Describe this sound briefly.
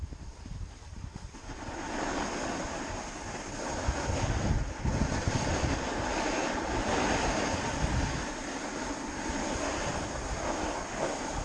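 Snowboard sliding and carving down a groomed slope.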